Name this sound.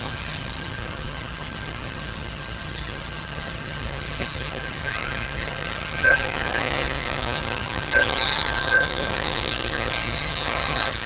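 RC car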